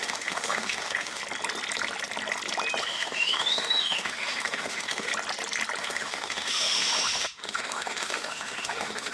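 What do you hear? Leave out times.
Steady running water trickling into a shallow pool.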